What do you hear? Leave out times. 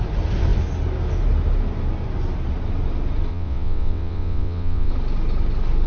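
Scania Omnicity single-deck bus running along the road, heard from inside the passenger saloon: a steady low engine and drivetrain rumble with road noise.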